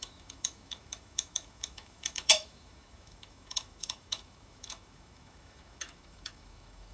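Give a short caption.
Rear drive chain of a 1980 Harley-Davidson Ironhead Sportster being pushed up and down by hand to gauge its slack with the rider seated, giving scattered sharp metallic clicks and clinks.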